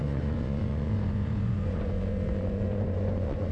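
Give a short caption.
Ducati SuperSport 939's L-twin engine running steadily at cruising speed.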